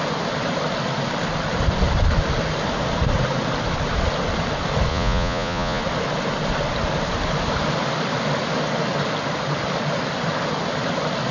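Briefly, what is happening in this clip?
Clear mountain stream running steadily, a continuous even rush of water.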